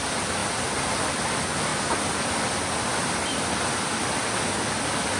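Fountain water splashing in a steady, even rush.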